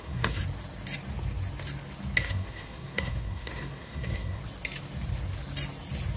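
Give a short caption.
A spoon stirring and mashing crumbly grated boiled egg into cottage cheese on a plastic plate.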